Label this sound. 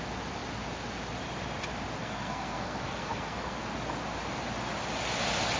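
wind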